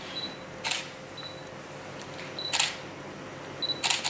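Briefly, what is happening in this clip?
Camera shutters clicking at irregular intervals, about six clicks, with short high beeps between them.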